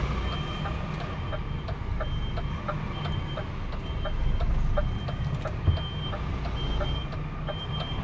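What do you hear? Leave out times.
Truck's reversing alarm sounding evenly spaced high beeps over the steady low running of the truck's engine as it backs up.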